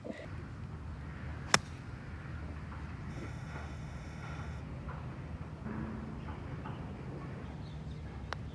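A golf club striking a ball once about one and a half seconds in, a single sharp crack over a steady low outdoor rumble; a much fainter click follows near the end.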